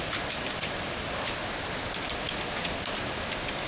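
Computer keyboard keystrokes: about a dozen short, irregular clicks as a terminal command is typed, over a steady hiss.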